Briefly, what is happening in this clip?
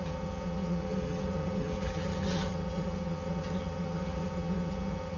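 Steady electrical mains hum with many even tones.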